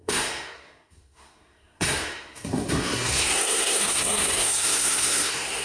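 Two sharp bangs of a pneumatic flooring nailer driving nails into hardwood boards, about a second and a half apart, ringing in the bare room. Then a motor spins up with a rising whine and runs loudly for nearly three seconds before dropping off.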